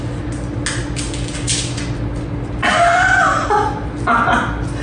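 A short vocal sound, bending and falling in pitch, about three seconds in, then a briefer one a second later, after a few faint clicks.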